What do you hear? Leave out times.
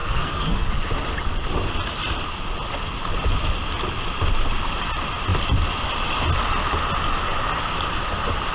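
Shallow river water rushing over stones and splashing around a kayak being paddled down a riffle, with irregular low thumps throughout.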